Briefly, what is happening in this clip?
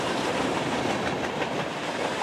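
Freight train cars rolling past close by: steady wheel noise on the rails with a deep rumble.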